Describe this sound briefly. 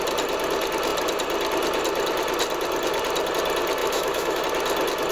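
Singer Patchwork 7285Q computerized sewing machine running steadily, stitching pattern number 19 through fabric.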